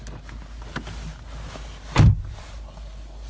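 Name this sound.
handling noise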